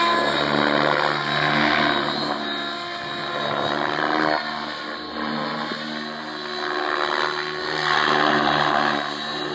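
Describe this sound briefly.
JR Propo Forza 700 electric RC helicopter flying 3D aerobatics.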